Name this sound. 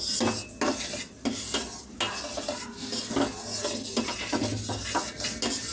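spoon stirring pot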